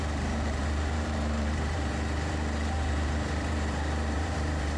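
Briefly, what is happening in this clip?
Two tractor diesel engines, a Preet 3549 and a Sonalika DI 35, pulling at full throttle against each other in a chained tug-of-war.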